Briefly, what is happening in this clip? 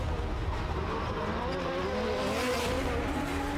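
Off-road race vehicle engines revving hard, with several rising and falling engine pitches cut one after another.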